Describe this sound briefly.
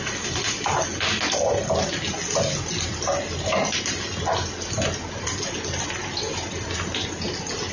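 Onions, garlic and bay leaves sizzling in oil in a nonstick pan, with a spatula scraping and knocking against the pan in irregular strokes as they are stirred.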